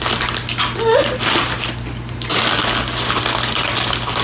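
Plastic potato-chip bag crinkling as it is handled, in two spells of rustling with a short pause about two seconds in.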